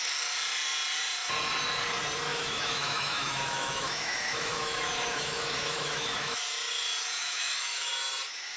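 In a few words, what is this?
angle grinder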